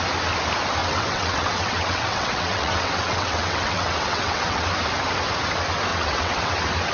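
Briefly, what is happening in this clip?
Shallow rocky creek rippling over flat stone ledges and a low cascade: a steady, even babble of running water.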